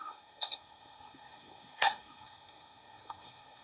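Three separate computer keyboard keystrokes, sharp single clicks spaced one to two seconds apart, the middle one the loudest, as an address is edited in a text editor.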